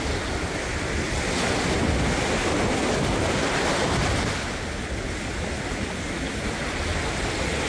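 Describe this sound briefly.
Small sea waves breaking and washing up a sandy beach.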